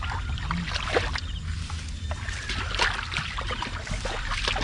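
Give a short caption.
Water splashing and sloshing in irregular bursts over a steady low rumble.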